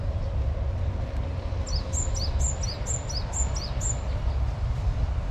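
A bird calling a quick series of about six short, high notes, each falling in pitch, roughly two a second, over a steady low rumble.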